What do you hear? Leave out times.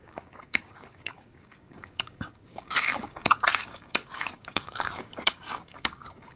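A two-toed sloth chewing food held in its paw, close to the microphone.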